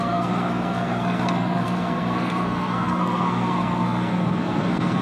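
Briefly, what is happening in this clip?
Several fire engine sirens wailing, their slow rising and falling tones overlapping, over the steady drone of a fire truck's engine running at the scene.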